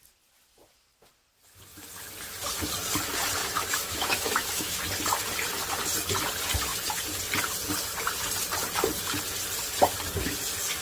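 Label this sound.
water tap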